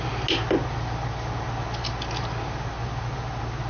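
Two quick clicks about half a second in, the press and release of the tester's plastic push button, with a few faint ticks later and a steady low hum underneath.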